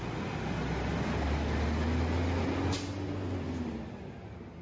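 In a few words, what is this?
truck engine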